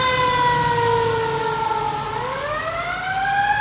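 Fire apparatus siren wailing as it passes: it climbs sharply in pitch right at the start, sags slowly for about two seconds, then winds back up.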